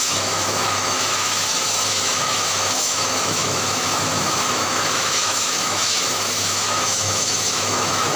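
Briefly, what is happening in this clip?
Electric grooming clipper fitted with a vacuum hose, running steadily as it shaves a Persian cat's coat, with the vacuum's suction as a constant whir.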